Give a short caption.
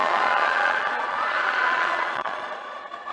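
Low, steady murmur of a spectator crowd in an indoor sports hall, with no single voice standing out.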